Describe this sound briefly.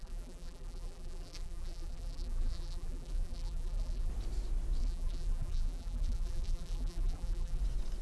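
Fine watercolor brush stroking and dabbing on embossed watercolor paper: faint, irregular soft scratches, over a low steady hum.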